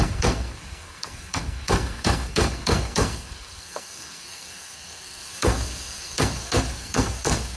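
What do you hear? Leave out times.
Hammer striking a bamboo strip on a woven split-bamboo panel.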